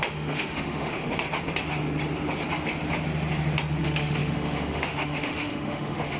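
Passenger coaches of a Bangladesh Railway commuter train running past, their wheels clicking over the rail joints over a steady low hum.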